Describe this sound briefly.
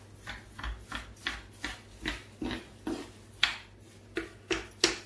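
A spoon stirring and scraping raw round rice through hot oil in a frying pan, sautéing it.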